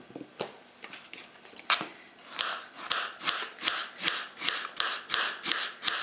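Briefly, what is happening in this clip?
A kitchen knife slicing peeled raw potato into thin rounds on a plastic cutting board.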